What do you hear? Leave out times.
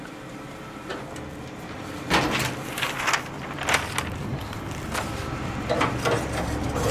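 Pink butcher paper rustling and crinkling in short strokes as it is handled, over a low steady hum that grows louder.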